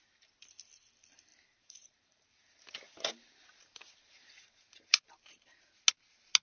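A hard digging tool tapping on rock in a cave wall: four sharp clicks in the last half, each with a brief high ring, after a softer wet scrape about halfway through.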